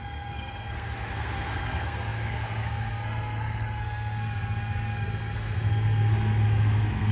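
RC paramotor's motor and propeller giving a steady whine that rises slightly in pitch about halfway through, over a low rumble that swells near the end.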